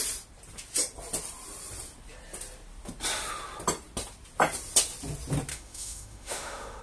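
A man breathing hard and gasping in uneven bursts, out of breath just after a 12-minute burpee conditioning drill. The loudest exhalation comes right at the start.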